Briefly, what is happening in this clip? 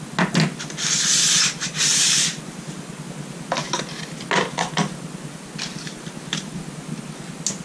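Scattered clicks and light knocks of a folding pocket knife being opened and laid down, and of its box and packaging being moved around on a tabletop.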